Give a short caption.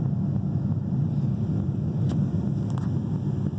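Steady cabin noise inside a Boeing 787-9 in flight: an even, low rumble of its GEnx-1B engines and the airflow over the fuselage, heard from a window seat.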